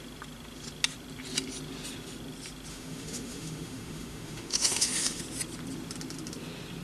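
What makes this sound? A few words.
plastic parts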